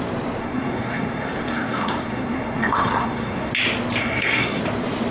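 Balsamic vinegar poured from a bottle into a glass bowl of oil and mustard, a faint liquid trickle. It is followed by three light clicks, the first about three seconds in.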